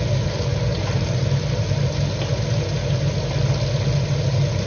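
Chopped meat and tomato frying in a pan, a steady sizzle over a low continuous hum.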